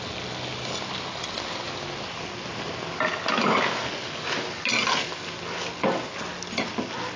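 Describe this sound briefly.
Tomatoes and dried chiles frying with a faint sizzle in a clay cazuela.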